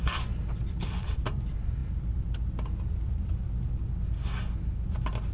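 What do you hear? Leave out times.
Scattered light clicks and scrapes of small parts or tools being handled, over a steady low hum.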